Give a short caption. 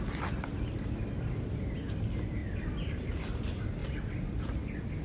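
Outdoor ambience.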